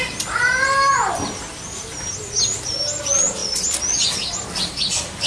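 An animal's drawn-out call, about a second long and dropping in pitch at its end, followed by a run of quick, high bird chirps, over a faint steady hiss of rain.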